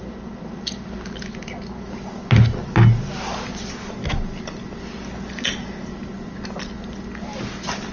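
Close-miked chewing of a mouthful of soft, cheesy chicken broccoli rice casserole, with small mouth clicks. Two loud thumps about half a second apart a little over two seconds in, and a sharp click near the sixth second.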